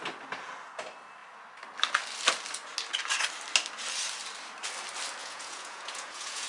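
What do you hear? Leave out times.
Plastic food packaging being handled: bags crinkling and a clear plastic tub clicking, with light knocks as items are set down on a counter.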